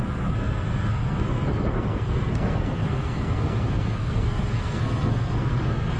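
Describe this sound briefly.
Wind rushing over the camera microphone and tyre noise from a road bicycle riding at speed in a group.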